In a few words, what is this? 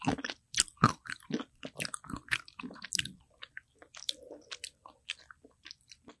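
chewing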